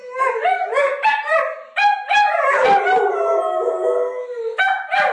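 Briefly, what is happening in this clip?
A miniature pinscher and a boxer–pit bull mix howling together, their voices overlapping in long howls that fall in pitch.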